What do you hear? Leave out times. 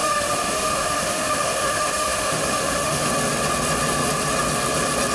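King Canada 7x12 variable-speed mini metal lathe running, its motor and spindle drive giving a steady whine, while a cutting tool is hand-fed along a spinning aluminum workpiece to true up its outside diameter.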